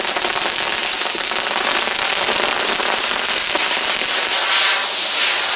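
Castillo fireworks tower burning: a dense, continuous crackle of many small firecrackers and sparking lances, with a steady hiss. The crackle eases briefly about four and a half seconds in.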